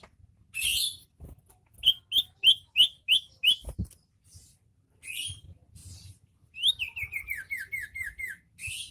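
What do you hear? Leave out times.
Sirtu (pied triller) singing.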